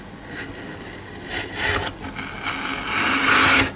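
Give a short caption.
Utility knife cutting through printed card: a series of scratchy cutting strokes.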